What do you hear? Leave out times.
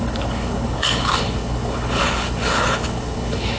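Close-up chewing of candy-coated Peanut Butter M&M's.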